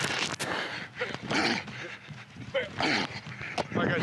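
Several short wordless shouts from football players, each falling in pitch, mixed with a few sharp smacks.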